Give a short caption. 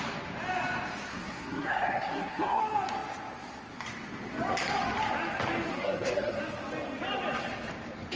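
Live sound of a youth ice hockey game in an indoor rink: voices shouting and calling out on and around the ice, with sharp clacks of sticks and puck and occasional thuds off the boards.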